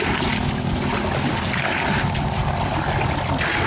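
Shallow muddy water splashing and sloshing as hands scoop and grope through ditch mud, in short irregular splashes, with a faint steady low hum underneath.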